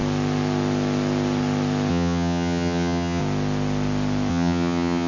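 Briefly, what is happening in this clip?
Steady electrical mains hum, a buzz of several even tones, with hiss behind it and no other sound.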